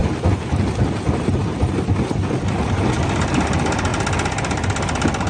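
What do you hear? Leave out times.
Rock crusher machine crushing stones: a continuous heavy rumble and a dense clatter of rock breaking.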